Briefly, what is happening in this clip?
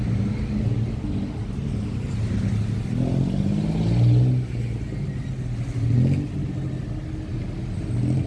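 Road traffic passing on a city street: a steady low engine rumble.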